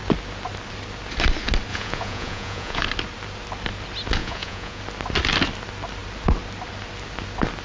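Pages of a hardback book being leafed through: a few brief paper rustles over a steady hiss and hum, with scattered small clicks.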